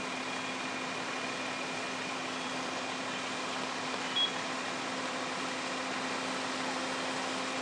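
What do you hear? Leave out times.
Fire engine running steadily while it pumps water to a hose line: a constant mechanical drone with a steady hum.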